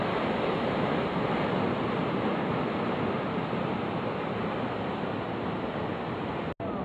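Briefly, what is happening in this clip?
Ocean surf breaking on a sand bar: a loud, steady wash of waves.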